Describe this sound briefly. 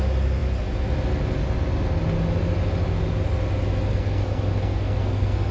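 Diesel engines of asphalt paving machines, a paver and roller compactors, running with a steady low rumble.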